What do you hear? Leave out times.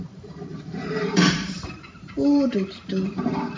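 A girl humming a wavering tune while kitchenware clatters.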